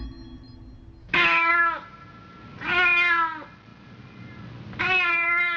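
A domestic cat meowing three times, each meow drawn out to just under a second, with pauses of a second or so between them.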